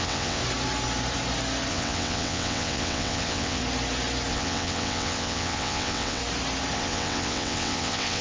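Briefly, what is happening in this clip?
Plastics-processing machinery running steadily, a hum of several steady tones under an even mechanical noise.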